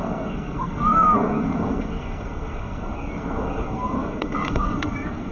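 Birds chirping and calling, with one longer arched call about half a second in and a few sharp clicks near the end, over a low steady background rumble.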